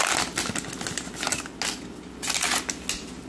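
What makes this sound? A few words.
foil wrapper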